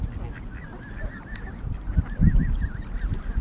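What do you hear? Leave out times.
Canada geese honking.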